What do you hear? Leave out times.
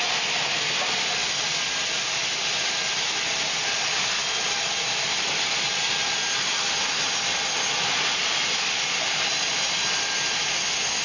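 Large band saw resawing 8-inch-wide walnut planks into thin slices. It makes a loud, steady cutting hiss with no breaks.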